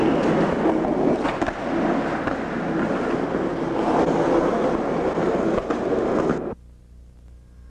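Skateboard wheels rolling over a concrete floor: a steady rough rumble with a few light clacks. It cuts off abruptly about six and a half seconds in, leaving only faint hiss.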